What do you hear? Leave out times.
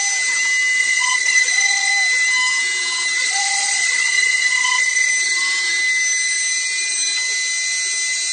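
CNC router cutting MDF: the trim-router spindle runs with a steady high whine and cutting hiss, while the axis drive motors add repeated rising-and-falling tones as the bit traces curved outlines.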